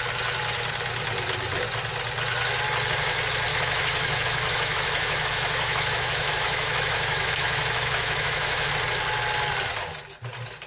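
Kenmore 158.14000 sewing machine running steadily at speed, sewing a scallop stitch at the shortest stitch length, then stopping about nine and a half seconds in.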